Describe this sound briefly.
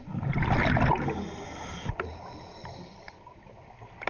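Scuba regulator exhaust heard underwater.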